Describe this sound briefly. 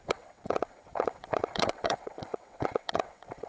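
Running footsteps crunching on a loose, stony dirt trail.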